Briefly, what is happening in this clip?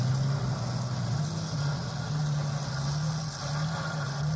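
Mitsubishi L200 pickup's engine running under load in deep mud, the revs rising and falling in steps again and again as it tries to crawl forward.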